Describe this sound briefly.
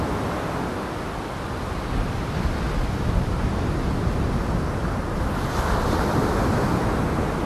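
Storm waves breaking and gale wind: a steady rush of noise that swells and eases a few times.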